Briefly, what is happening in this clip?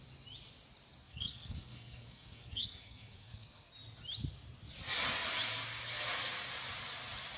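Dried red chillies and bay leaves sizzling in hot oil in an iron kadai, with the clicks and scrapes of a metal ladle stirring them, while a bird calls over and over.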